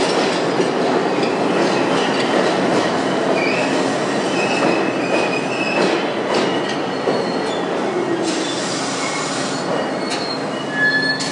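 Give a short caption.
New York City Subway R62 train entering the station and braking to a stop: a steady, loud rumble with many clicks of wheels over rail joints.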